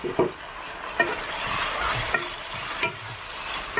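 Chicken pieces being stirred into sizzling manchurian sauce in a frying pan: a steady frying hiss, with sharp knocks of the spatula against the pan about once a second.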